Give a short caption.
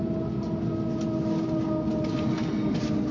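Electric multiple-unit train at a platform: a rumble with a motor whine that slowly falls in pitch.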